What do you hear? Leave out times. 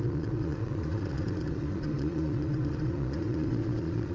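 Off-road vehicle engine running at a steady speed while riding a dusty trail, a constant drone with tyre and wind noise and no change in revs.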